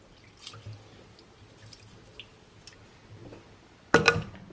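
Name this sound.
water tap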